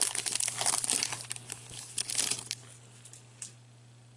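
Wrapper of a hockey card pack crinkling and tearing as gloved hands open it and pull the cards out. The crinkling stops a little under three seconds in.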